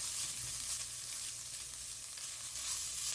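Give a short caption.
Smoked herring, onion, carrot and sweet pepper sautéing in oil in a pan: a steady sizzle, with occasional faint clicks.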